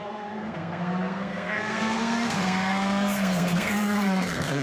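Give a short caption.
Rally cars at full effort on a loose special stage.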